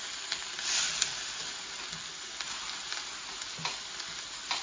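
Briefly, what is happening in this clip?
Garlic and ginger paste sizzling as it fries in a stainless steel electric skillet, stirred with a wooden spoon that clicks and scrapes against the pan. The sizzle swells louder a few times as the paste is pushed around.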